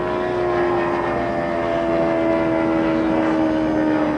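Turbine engine of a radio-controlled scale model F-16 jet flying past, a steady tone whose pitch slowly falls.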